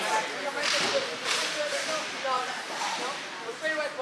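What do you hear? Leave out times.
Overlapping, indistinct chatter from a group of people talking at once.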